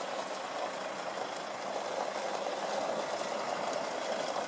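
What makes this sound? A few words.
truck engine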